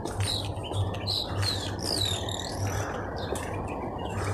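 Birds chirping: a series of short whistled calls that sweep up and down in pitch, one longer wavering call in the middle, over a faint low hum.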